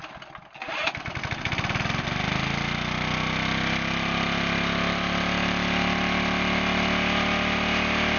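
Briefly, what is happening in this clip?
A salvaged walk-behind petrol lawn mower engine, its carburettor and air filter uncleaned, pull-started: a few quick cord pulls.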